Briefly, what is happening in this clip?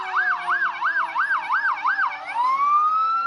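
Several fire truck sirens sounding at once as the trucks pass, overlapping long rising-and-falling wails with stretches of rapid yelping warble.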